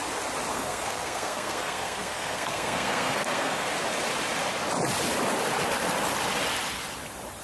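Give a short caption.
Sea surf washing on a sandy beach, a steady hiss of waves.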